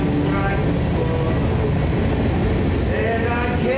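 A train passing close by: a loud, steady rumble of wheels and cars, with a man's singing and guitar strumming over it.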